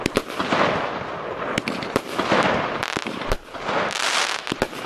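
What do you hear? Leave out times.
Piromax PXC205 Boson 5in1 firework battery firing its 25 mm shots in quick succession.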